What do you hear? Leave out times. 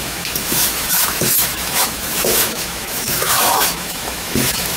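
Spatula stirring and pressing crumbly cookie dough in an enamel bowl.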